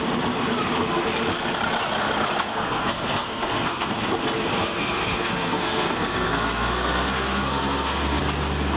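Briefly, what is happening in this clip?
Diesel railcar train running past at close range, its wheels rolling on the rails.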